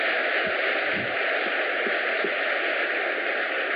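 Audience applause, a steady even clatter, heard through a poor, muffled recording.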